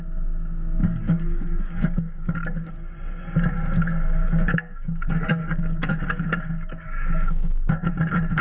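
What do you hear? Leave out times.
Hitachi EX22 mini excavator's diesel engine running steadily while driving the hydraulic log splitter. Frequent sharp knocks and clanks from the splitter and the wood sound over the engine.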